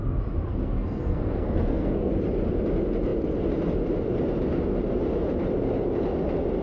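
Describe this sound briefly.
New York City subway train on the elevated track beside the platform.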